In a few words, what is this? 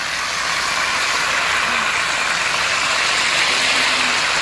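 frying oil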